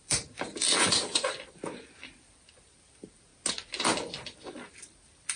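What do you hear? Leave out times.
Handling noise from unplugging the wiring connectors of a cordless drill's trigger switch from its controller board with a pick.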